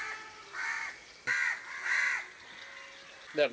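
A crow cawing: four short, harsh caws in quick succession.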